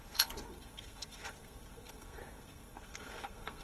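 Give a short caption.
Scattered small metallic clicks and clinks from a brake caliper being handled and worked on.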